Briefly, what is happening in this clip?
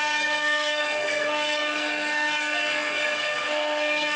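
Eight-spindle CNC wood router with rotary axes carving wooden legs: the spindles' steady high whine over the rasp of the bits cutting wood.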